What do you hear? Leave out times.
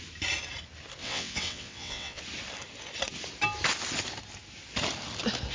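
A narrow metal spade jabbing and scraping into dry, gritty soil, with repeated irregular strokes as grit and small stones clink against the steel blade.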